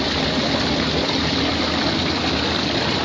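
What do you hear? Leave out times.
Small garden waterfall pouring in thin streams into a koi pond, a steady splashing of water.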